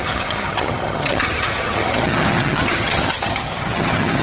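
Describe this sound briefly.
1958 IMZ M-72M's 750 cc side-valve flat-twin engine being kick-started after 18 years idle.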